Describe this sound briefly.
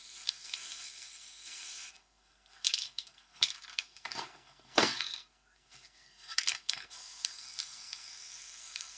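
Paint-work handling sounds.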